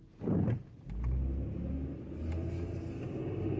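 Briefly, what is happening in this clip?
Car engine and road noise heard from inside the cabin as the car drives off and runs down a street.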